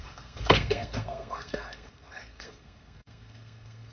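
A person whispering faintly for about the first two seconds.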